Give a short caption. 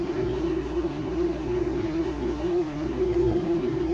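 A single pure tone held at one unchanging pitch without a break, over a faint low hum.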